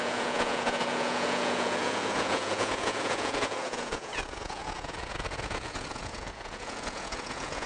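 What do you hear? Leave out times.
Heavy diesel earthmoving machinery running: excavator and dump truck engines working.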